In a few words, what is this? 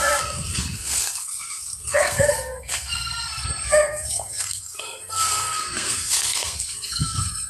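animal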